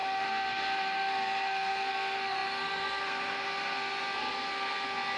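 Electric bunk-bed lift motor in an RV toy-hauler garage running steadily as it moves the bed assembly, an even whine with a clear steady pitch over a mechanical hum.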